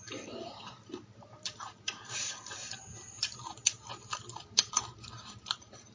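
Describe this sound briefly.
Close-miked wet squelching and clicking of cooked rice being mixed with curry gravy by hand on a steel plate, together with chewing.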